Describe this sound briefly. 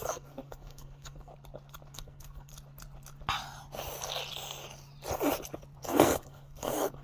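Close-miked mukbang eating of braised goat leg: wet biting and chewing with sharp lip smacks and clicks, and several longer slurping bursts as meat and marrow are sucked from the bone. A faint steady low hum sits underneath.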